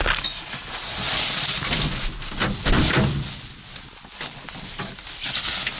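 Rustling and rubbing of a camera being handled and repositioned, with two sharp knocks close together about two and a half seconds in.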